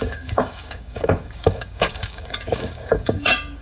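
A bare hand mixing and squeezing a wet mushroom-and-flour mixture in a stainless steel mixing bowl, with irregular knocks and taps from the bowl and one ringing metal clink about three and a half seconds in.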